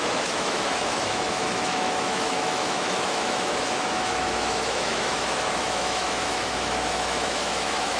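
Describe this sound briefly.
Putzmeister SPM 4210 wet-shotcrete machine spraying concrete through its boom nozzle: a loud, steady rushing hiss of compressed air and concrete, with a constant whine underneath.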